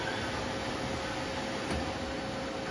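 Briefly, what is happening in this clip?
Doosan Z290SMY multi-axis CNC turn-mill running through its axis moves.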